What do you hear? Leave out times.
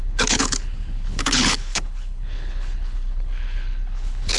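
Snow shovel scraping through snow in about eight short separate strokes at uneven intervals.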